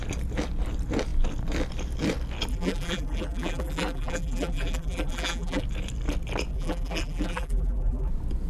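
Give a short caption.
Close-miked biting, crunching and chewing of deep-fried breaded cutlet (tonkatsu and chicken katsu) with sauce.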